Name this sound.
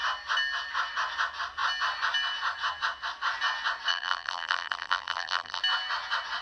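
model train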